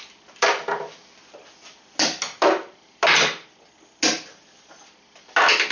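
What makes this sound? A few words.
hand saw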